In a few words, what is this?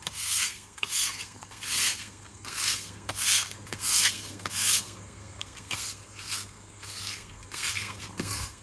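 broom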